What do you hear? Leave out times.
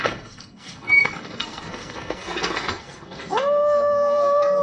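Engine hoist rolled across a concrete floor with an engine block hanging from it on chains: irregular clanks, chain clinks and caster rattles.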